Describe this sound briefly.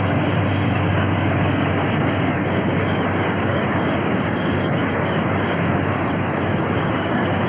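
Container freight train rolling across a steel girder rail bridge: a steady, loud rushing noise.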